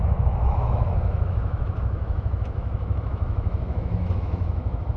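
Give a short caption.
Steady low rumble of a vehicle driving, engine and road noise, with no distinct events.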